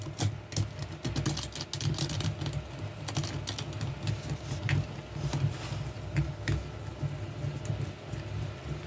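A KF clamp being fitted by hand around a glass flange and a stainless steel flange on a vacuum pump inlet and its wing nut closed: a run of small, light metal clicks and taps over a faint steady low hum.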